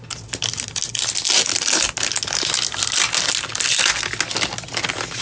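A trading card pack's wrapper being torn open and crinkled in the hands: a dense run of crackling crinkles.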